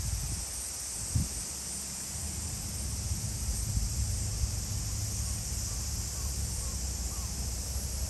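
Steady high-pitched buzz of a summer insect chorus over a low wind rumble on the microphone, with a knock right at the start and a softer one about one and a half seconds in.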